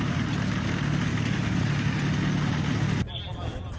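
Tank engine and tracks running as the tank drives across open ground: a loud, steady noise with a low hum, which cuts off abruptly about three seconds in, leaving a quieter background.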